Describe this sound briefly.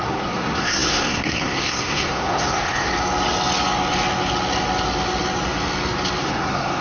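Hand sanding on a running wood lathe: sandpaper held against a spinning alder workpiece gives a rasping hiss that swells and eases several times, over the steady hum of the lathe motor.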